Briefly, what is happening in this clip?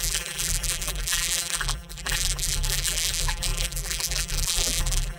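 Foil trading-card pack wrapper crinkling and tearing as it is opened by hand.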